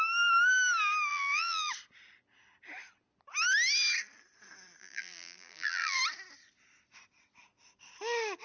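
Baby squealing in high-pitched, gliding vocal calls: one long squeal of about two seconds at the start, shorter rising squeals around the middle, and two more near the end.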